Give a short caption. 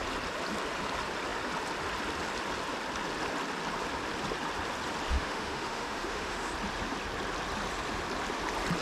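Creek water flowing steadily over a shallow riffle, with a few brief low thumps.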